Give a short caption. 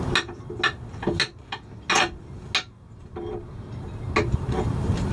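Metal hand tool clicking, knocking and briefly scraping against the stainless steering pedestal's housing as the hydraulic helm pump's bolts are worked loose.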